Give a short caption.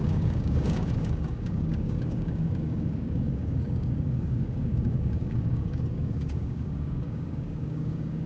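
Steady low engine drone with a held hum, level throughout.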